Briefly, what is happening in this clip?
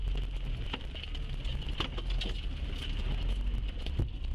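Off-road vehicle's engine running at low speed, heard from inside the cab as a steady low rumble while it creeps through deep trail water, with scattered clicks and knocks.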